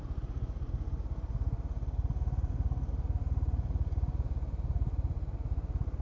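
Honda H'ness CB350's single-cylinder engine running at low revs while being ridden, giving a rapid, even, low-pitched exhaust pulse.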